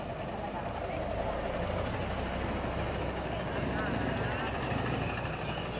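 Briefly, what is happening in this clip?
Busy street-market din.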